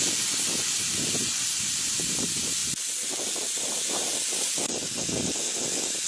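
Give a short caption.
Hot oil sizzling under a whole scored fish frying in a wide pan: a steady hiss that starts suddenly, with irregular pops and crackles of spattering oil underneath.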